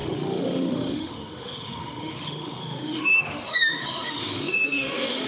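Street traffic of motorcycles and motorized tricycles running, a steady hum with a low rumble, with a few short high squeaks about three to five seconds in, one sliding down in pitch.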